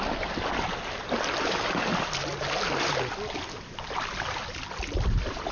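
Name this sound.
wading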